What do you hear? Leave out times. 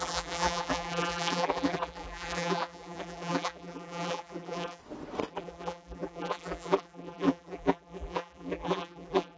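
Refrozen freezer frost being bitten and chewed close to the microphone: a dense, continuous run of crisp crunches and crackles, with a few louder bites.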